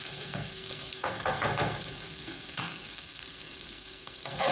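Fried rice with vegetables and chicken sizzling in a hot nonstick frying pan. A plastic slotted spatula scrapes and taps against the pan a few times about a second in as the rice is stirred, with a louder knock near the end.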